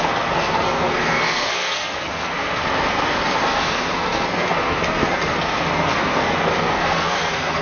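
Car driving, heard from inside the cabin: steady engine hum with tyre and road noise, dipping briefly about two seconds in.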